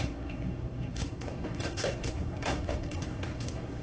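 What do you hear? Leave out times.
Handheld pizza wheel cutter slicing through a cauliflower-crust pizza topped with chunky, partly raw vegetables, giving a run of irregular clicks and crunches.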